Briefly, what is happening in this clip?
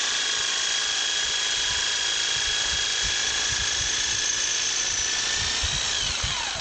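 Corded angle grinder with a flap wheel running at a steady high whine while grinding into the metal of an ATV's lower A-arm.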